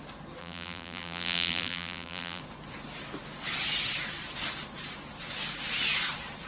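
Kanjivaram soft silk saree rustling as hands unfold and spread its pleats: about four soft swishes of the fabric, over a faint low hum.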